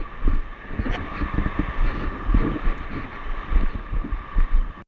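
Wind buffeting the microphone over the steady hiss of surf breaking on rocks. It cuts off suddenly near the end.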